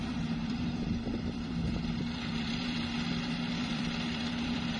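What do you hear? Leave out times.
Yanmar combine harvester running steadily as it harvests flattened, lodged rice.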